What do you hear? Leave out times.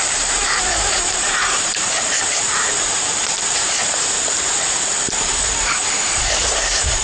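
A person eating grilled catfish close to the microphone: soft chewing, with scattered wet mouth clicks and lip smacks. A steady high-pitched drone runs behind it.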